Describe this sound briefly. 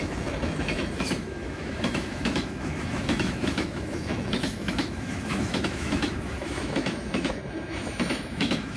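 A long CSX freight train's cars rolling past, their steel wheels clicking steadily over the rail joints.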